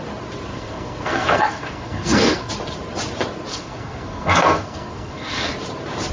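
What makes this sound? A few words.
tools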